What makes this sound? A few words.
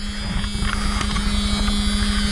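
truck engine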